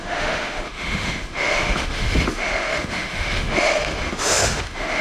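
Mountain bike rider breathing hard while riding, with two sharp breaths, one at the start and another about four and a half seconds in, over steady bike and trail rumble.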